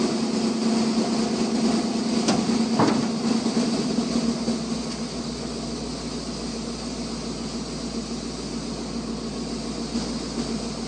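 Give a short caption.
1987 Ford F600 dump truck's 370 cubic-inch gasoline V8 running with a strong steady hum while the hydraulic dump box is lowered.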